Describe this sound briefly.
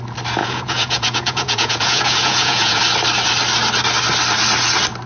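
Foam-backed sandpaper scrubbed quickly back and forth over the bottom of a glitter-coated ceramic mug, sanding the finish smooth. The strokes come in three runs with brief pauses between them.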